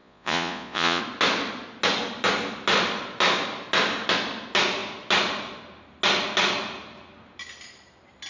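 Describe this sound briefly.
Hammer striking steel on a scrap-metal sculpture. Light, irregular taps come first.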